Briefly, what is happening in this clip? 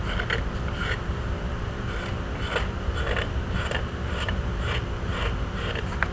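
X-Acto knife blade scraping the seam line off a wet, soft-fired porcelain greenware doll head.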